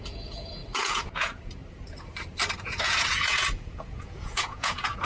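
Steel towing gear, a tow bar and wheel dollies, being handled and set under a car: a run of sharp metal clanks and rattles, with two longer scraping rattles, one around the middle and one near the end.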